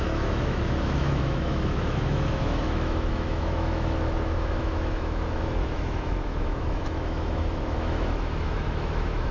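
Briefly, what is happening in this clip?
Motor scooter engine running on the move, its pitch rising and falling several times with the throttle, over a steady low rumble of road and wind noise.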